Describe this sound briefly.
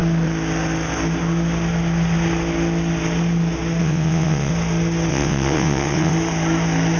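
2002 Dodge Ram pickup's 5.9-litre Cummins turbo-diesel held at high, steady revs under full load, pulling a weight-transfer sled.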